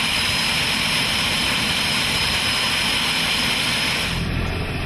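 Beechcraft King Air's PT6A turboprop engine running on the ground close by, its propeller turning: a steady high whine over a rush of noise. About four seconds in this gives way to a lower, duller rumble.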